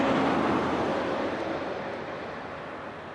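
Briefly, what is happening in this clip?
F-16 fighter jet flying low overhead on approach, its engine noise building with a high whistle.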